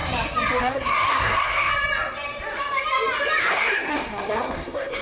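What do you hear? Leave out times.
Several children playing a running game, shouting and laughing excitedly, their voices overlapping without a break.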